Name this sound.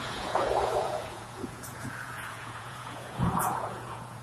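wind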